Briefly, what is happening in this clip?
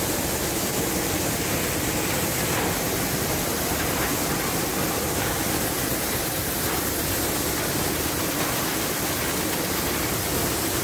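Multicrop thresher running steadily under load: a loud, even rushing noise of the machine at work, with grain pouring out of its outlet chute.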